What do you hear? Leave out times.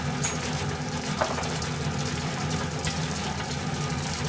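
A few sharp clicks and taps of a plate and bottles being set down on a stainless-steel counter while soy sauce and vinegar are poured onto the plate, over a steady low mechanical hum.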